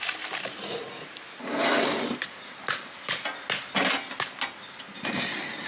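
Knife scoring a whole raw fish in a metal basin: scraping and rustling as the blade cuts the skin and the fish is shifted, with a run of sharp clicks and knocks against the metal bowl in the middle.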